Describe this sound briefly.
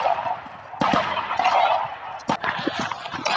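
Automatic gunfire in long runs of rapid shots, broken off abruptly several times.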